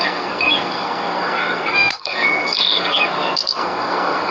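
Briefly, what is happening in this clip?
Two sharp cracks of a Weihrauch HW100 PCP air rifle firing.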